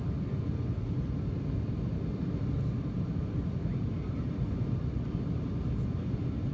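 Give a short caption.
Airliner cabin noise during the climb after takeoff: a steady low roar of the engines and rushing air, heard from a window seat.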